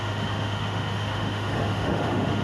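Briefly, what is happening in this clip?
Semi truck's diesel engine idling steadily.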